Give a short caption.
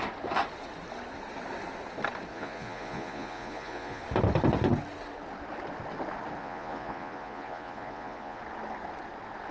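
Steady rush of river water flowing around a small aluminium fishing boat.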